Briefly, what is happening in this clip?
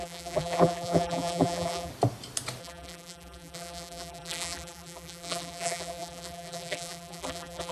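Wire whisk beating a thick egg, honey and butter mixture in a plastic bowl.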